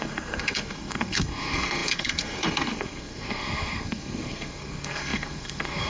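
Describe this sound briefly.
Scattered sharp clicks and knocks as a landing net holding a freshly caught redfish is handled in a boat.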